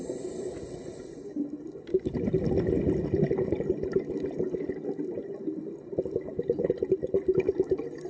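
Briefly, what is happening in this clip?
Scuba diver breathing through a regulator underwater.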